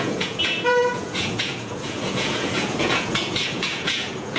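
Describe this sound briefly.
Metal spatula knocking and scraping against a large wok as fried rice is tossed and stirred, in quick irregular strikes.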